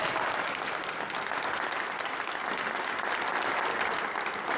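Crowd applauding, a dense, steady clapping.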